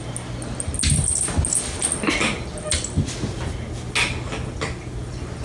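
A cat's paws thumping and scrabbling on a wooden floor as it pounces at a laser dot: a run of quick taps and thumps from about a second in to just past four seconds.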